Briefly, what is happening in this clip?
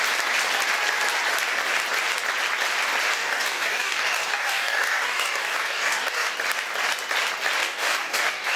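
Sustained applause from the audience and the costumed dancers on stage. It is a dense, steady clapping that stays loud throughout.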